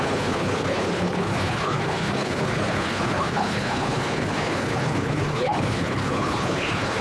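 Steady street traffic noise with engines running, under faint background voices.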